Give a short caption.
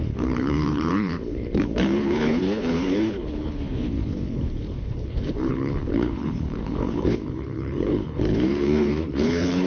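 Dirt bike engine heard onboard, revving up and falling back again and again as the rider accelerates and shifts through the gears.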